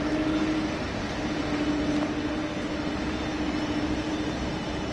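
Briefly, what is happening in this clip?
Boeing 747-400 jet engines at taxi power.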